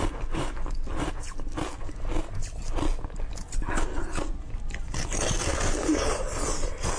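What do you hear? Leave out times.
Close-up crunching and chewing of a frozen white-chocolate-coated ice cream bar: the hard coating cracks under repeated bites in a dense run of sharp crackles.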